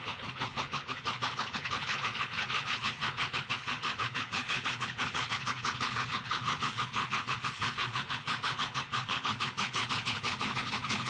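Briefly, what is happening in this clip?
QJ-class 2-10-2 steam locomotive passing close by while working hard, its exhaust beating in a rapid, even rhythm.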